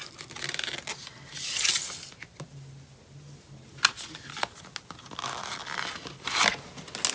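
Rustling and scraping of a thin cardboard sleeve and photo cards being handled, with several short sharp taps as cards are set down on a table.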